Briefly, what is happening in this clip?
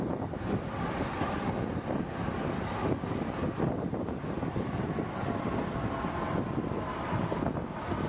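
Trieste–Opicina tram car running along its track.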